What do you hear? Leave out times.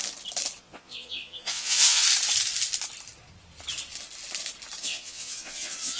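Small birds chirping in short, repeated calls throughout.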